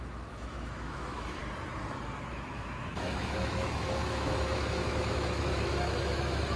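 Massey Ferguson tractor's diesel engine running steadily at low revs. About three seconds in it gives way suddenly to the louder, fuller sound of the tractor driving at road speed, with tyre and wind noise over the engine.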